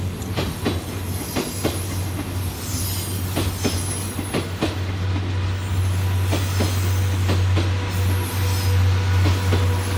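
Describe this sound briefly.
The locomotive-hauled Salon Car Naniwa passenger train passing close by.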